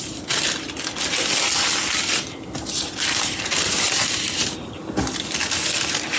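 Green tissue paper sheets rustling and crinkling in irregular bursts as they are gathered up, stacked and pressed flat by hand.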